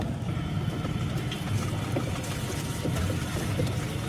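Stainless-steel citrus juicer machine running with a steady low hum and rumble as peeled sweet lemons and kinnows are pressed through it, with juice streaming from the spout into a plastic jug.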